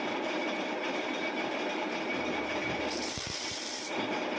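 Metal lathe running steadily with a thin whine, turning a clutch flywheel. Just under three and a half seconds in, sandpaper pressed by hand against the spinning friction face gives a harsh hiss for about a second. This is the smoothing stage after the face has been skimmed.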